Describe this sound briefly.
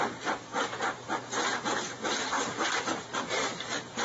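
Inkjet printer feeding out paper while a cat paws at the sheets: a string of soft, irregular clicks, scrapes and paper rustles over a faint steady hum.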